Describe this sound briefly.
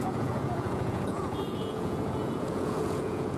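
Street traffic: motorcycles and vehicles passing with short horn toots, over people talking in the background.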